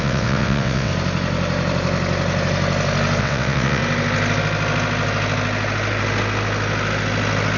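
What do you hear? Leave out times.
Diesel engine of a 1996 Ford 555D backhoe running steadily at idle.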